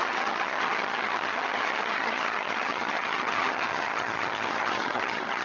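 A large audience applauding steadily, tapering off near the end.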